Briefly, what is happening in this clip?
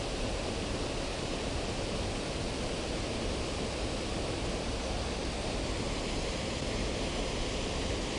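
Steady rushing of river water pouring over a low concrete weir, a constant even roar with no breaks.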